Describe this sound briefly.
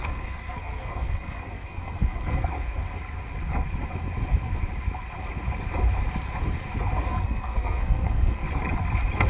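Wind buffeting the microphone over the rush and splash of water along the hull of a Melges 24 sailboat heeled over and sailing fast, with a few short knocks.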